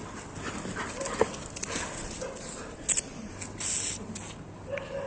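Dogs playing, with short faint whimpers and yips and scattered clicks of paws and claws on paving. About three seconds in there are two sharp clicks, followed by a brief louder rustle.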